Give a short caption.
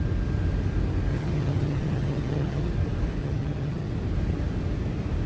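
Steady cockpit noise of a C-17 Globemaster III in flight: a constant low rumble and rush from its four turbofan engines and the airflow.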